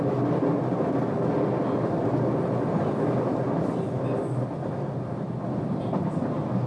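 JR West 221 series electric multiple unit running on rails: a steady rumble of wheels and running gear that eases slightly, with a couple of short knocks near the end.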